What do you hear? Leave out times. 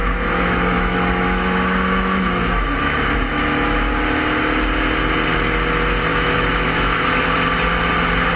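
Spec Racer Ford Gen 2's four-cylinder engine at racing speed, heard onboard.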